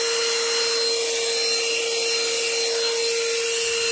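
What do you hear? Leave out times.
Ryobi P713 18-volt cordless handheld vacuum running steadily with its wide nozzle attachment, picking debris off car floor carpet: a constant motor whine over a rushing hiss of air.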